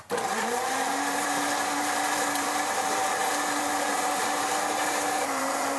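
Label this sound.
blender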